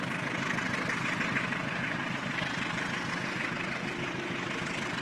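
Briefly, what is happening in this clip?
CC201 diesel-electric locomotive hauling a passenger train past: a steady engine drone under the noise of the wheels on the rails.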